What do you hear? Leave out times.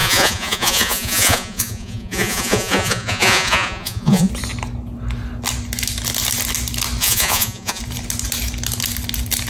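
Pokémon TCG booster pack's foil wrapper being torn open and crinkled by hand, in irregular crackling bursts.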